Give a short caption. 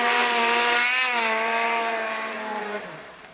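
Ski-Doo MXZ XRS 800 E-TEC snowmobile's two-stroke twin revved hard.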